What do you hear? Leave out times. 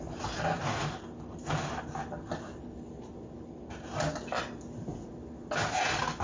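Disposable aluminium foil roasting pan crinkling and flexing in several short bursts as hands turn and handle a raw turkey in it.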